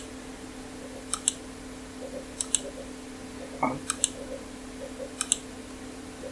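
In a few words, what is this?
computer mouse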